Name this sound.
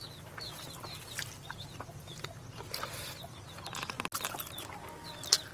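rooster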